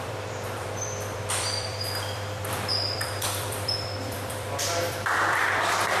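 Sharp, irregular clicks of a table tennis ball on bats and table, with a few brief high squeaks of shoes on the court floor. About five seconds in, a burst of applause and crowd noise starts up.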